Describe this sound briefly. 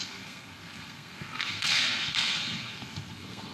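Bamboo kendo swords (shinai) clacking against each other, with a foot stamping on the wooden floor, as a series of sharp cracks that echo in a large hall.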